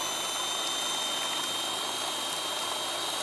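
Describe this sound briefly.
Bosch food processor motor running steadily, chopping frozen banana pieces into banana ice cream.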